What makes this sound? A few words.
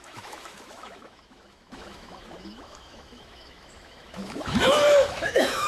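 coughing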